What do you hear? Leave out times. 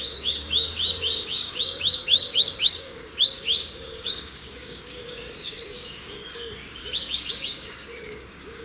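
Small birds singing and calling.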